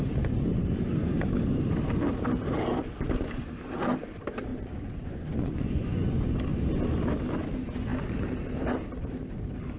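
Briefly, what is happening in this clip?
Mountain bike riding fast down a dirt trail: wind buffeting the handlebar-mounted camera's microphone over tyre rumble, with a few sharp knocks and rattles from rocks and roots.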